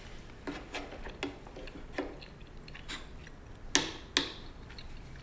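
Chopsticks clicking and tapping against dishes and an aluminium ramen pot while someone eats noodles: scattered light clicks about every half second to second, with two sharper ones around three and a half seconds in.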